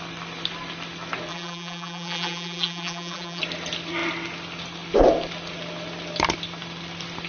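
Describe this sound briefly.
Semolina-and-potato finger snacks sizzling as they deep-fry in hot oil over a high flame, with a steel spatula clinking against the steel pan now and then as they are turned.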